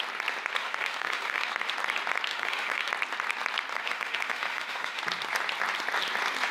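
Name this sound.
applause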